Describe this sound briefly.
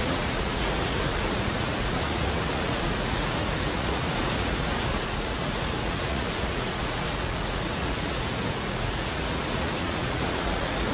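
Muddy river in flood pouring over a weir under a bridge: a steady, dense rush of turbulent water.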